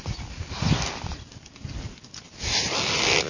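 Puppies scuffling on bare dirt close to the microphone: faint scratchy rustles and soft thumps, with a longer scratchy rustle about three seconds in.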